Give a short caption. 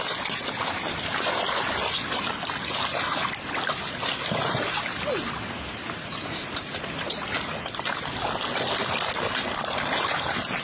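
A crowd of large fish splashing and thrashing at the water's surface as they jostle around a hand offering food, a continuous irregular jumble of splashes and slaps.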